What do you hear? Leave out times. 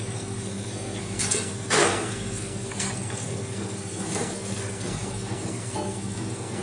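A chef's knife knocking and scraping against a plastic cutting board, about seven short knocks scattered irregularly, over a steady hum from kitchen equipment.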